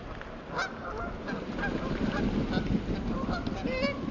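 A flock of geese honking repeatedly as they take off from the river, with a rush of wingbeats and splashing water swelling about two seconds in.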